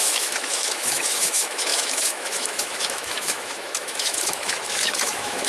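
Dry grass tinder and thin twigs crackling and snapping irregularly as a small fire catches, with rustling as more twigs are laid onto it.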